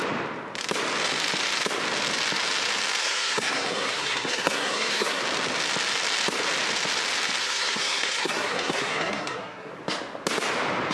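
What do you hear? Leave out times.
Professional fireworks display: a rapid, continuous barrage of launches and shell bursts with hissing, crackling sparks.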